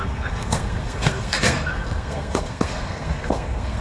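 Half a dozen sharp, irregular knocks, some with a short ringing 'tock', of cricket balls being struck and landing in neighbouring practice nets, over faint distant voices.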